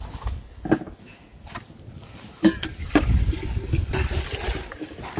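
Thin dry flatbread being torn and dropped into a pot of tomato sauce, then pressed into the sauce by hand: a few soft crackles and taps, then a longer stretch of wet squishing.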